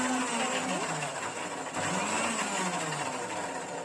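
Electric kitchen mixer grinder running at speed, churning cooked ragi malt and curd in its plastic jar; a loud, steady motor whir with a wavering pitch.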